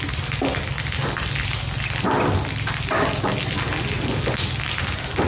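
A few short scrapes and knocks from workers cleaning and painting a corrugated metal roof, over a steady low background hum.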